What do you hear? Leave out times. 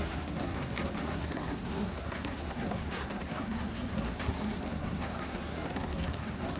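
Pole-and-line tuna boat's engine humming steadily under a constant rain-like hiss of water spraying onto the sea, with frequent small knocks and slaps as tuna land on the deck.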